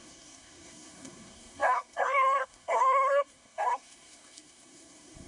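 A beagle baying loudly four times in about two seconds: a short call, two longer drawn-out wavering bawls, then another short call.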